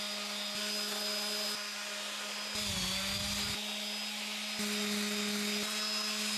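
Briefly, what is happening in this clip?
Electric random orbital sander starts up with a rising whine and runs steadily, sanding the paint off a metal seat frame.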